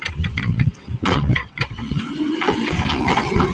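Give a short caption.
JCB 3DX Super backhoe loader's 74 hp diesel engine working under load as the front bucket pushes soil.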